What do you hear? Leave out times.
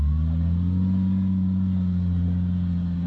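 Jeep Wrangler Rubicon's V6 engine pulling steadily at low revs as it crawls through a rutted mud hole.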